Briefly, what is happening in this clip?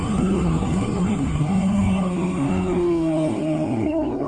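A fishing boat's motor running steadily under way, with wind and water rushing past. Its note shifts a few times.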